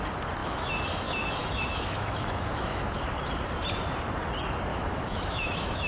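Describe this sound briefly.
Small songbirds chirping in short repeated phrases of high notes, over a steady low background rumble.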